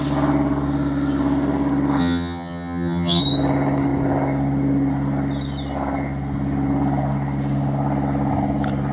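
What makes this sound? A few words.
air rifle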